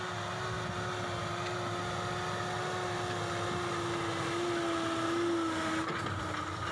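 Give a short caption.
John Deere tractor running at high speed while pulling a disc harrow through ploughed soil.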